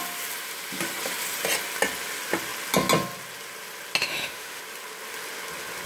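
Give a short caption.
Diced onions and cumin seeds sizzling in hot oil in a stainless steel pot. A metal spoon scrapes and clinks against the pot in spells as they are stirred, with quieter stretches of steady sizzling between.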